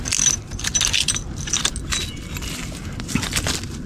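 Glass bottles and debris clinking and rattling as they are moved by hand, in a few quick clusters of sharp clinks, the busiest in the first second or so.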